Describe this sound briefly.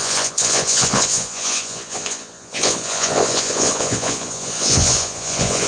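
Knocks, clicks and rustling of household items being handled and set down.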